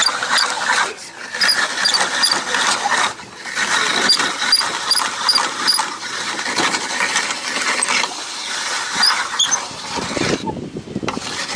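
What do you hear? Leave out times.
Hand-cranked coconut grater being turned, its toothed head scraping the flesh out of a ripe dry coconut half.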